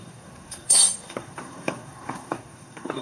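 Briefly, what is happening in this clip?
Wooden spatula stirring and scraping in a nonstick kadai of boiling water and vegetables as semolina is mixed in, with irregular light knocks against the pan.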